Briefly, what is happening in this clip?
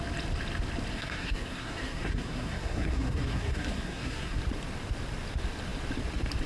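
Wind buffeting the microphone, with a steady low rumble over the wash of shallow river current around the wading angler. A few faint clicks sound now and then.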